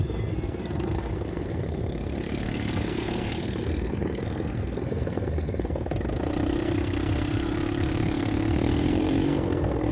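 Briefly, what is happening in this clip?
Motorcycle engine running steadily while riding, with heavy wind rumble on the microphone.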